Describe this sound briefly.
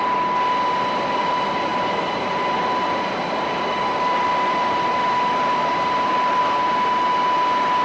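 Helicopter cabin noise: the turbine and rotor drone steadily, with a loud high whine held on one pitch.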